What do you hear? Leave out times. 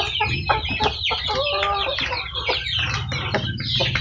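A flock of village chickens clucking and calling at a feed trough, a dense, continuous chatter of many short high calls.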